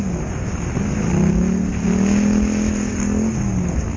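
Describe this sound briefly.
Polaris Scrambler XP1000 quad's parallel-twin engine revving up and down over and over as it is ridden.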